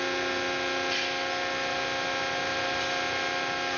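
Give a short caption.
Hydraulic power unit of a 200-ton four-post down-acting hydraulic press running steadily, a constant hum of several steady tones, as the slide is raised in manual.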